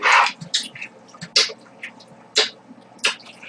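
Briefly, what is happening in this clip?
Close-miked slurping and chewing of cold noodles: irregular wet smacks and clicks.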